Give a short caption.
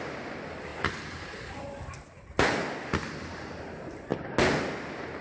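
Aerial fireworks bursting overhead.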